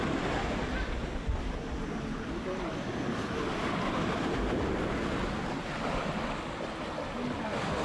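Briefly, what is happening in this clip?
Small waves breaking and washing up a sandy beach.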